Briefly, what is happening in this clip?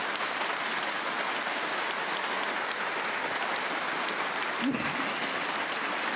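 Audience applauding, a sustained, even run of clapping.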